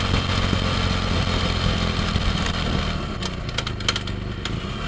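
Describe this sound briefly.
BMW F800GT's parallel-twin engine breathing through an AC Schnitzer Stealth aftermarket end silencer, heard from the rider's position while underway: a steady running note that steps up and down in pitch several times with gear changes and throttle.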